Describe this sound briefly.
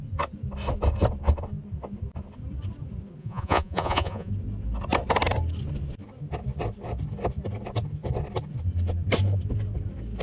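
Scattered knocks, clicks and scrapes of a wooden joist and hand tools being handled.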